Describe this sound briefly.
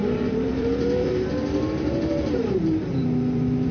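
Bus engine and drivetrain heard from inside the cabin.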